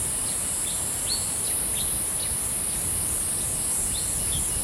桃米里, 埔里鎮, Taiwan - In the woods
Bird sounds, In the woods, Cicadas sound
Zoom H2n MS+XY
Puli Township, Nantou County, Taiwan, 7 June